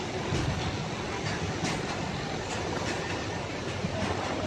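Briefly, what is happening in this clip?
Pakistan Railways passenger coaches of a departing train rolling past, steel wheels running on the rails with a steady rumble and occasional sharp clacks.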